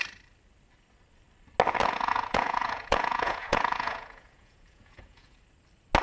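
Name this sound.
gunshot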